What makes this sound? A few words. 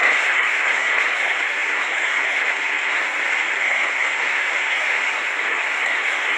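stream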